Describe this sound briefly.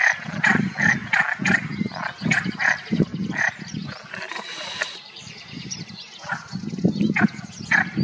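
A chorus of pond frogs calling continuously in fast, chattering croaks.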